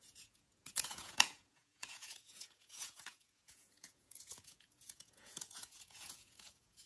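Trading cards sliding and scraping against each other as a pack is thumbed through by hand: faint, irregular swishes and scrapes, with a couple of louder ones about a second in.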